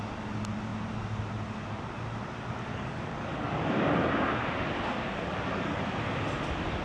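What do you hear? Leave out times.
Steady outdoor vehicle and wind noise.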